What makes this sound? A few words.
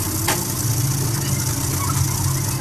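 motor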